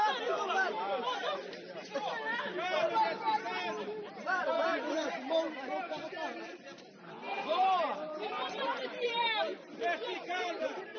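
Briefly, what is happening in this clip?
Several distant voices of football players talking and calling to each other across the pitch, overlapping and without clear words.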